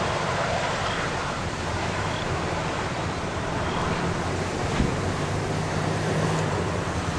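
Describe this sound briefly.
Steady rushing wind noise on the microphone.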